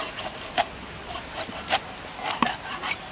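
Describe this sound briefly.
A whole carp being cut into steaks on an upright boti blade: scales and skin rasping against the steel, with about five sharp cracks as the blade goes through the flesh and backbone.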